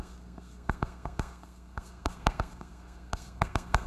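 Chalk writing on a blackboard: about a dozen short, sharp taps and scrapes as strokes are laid down, over a low steady hum.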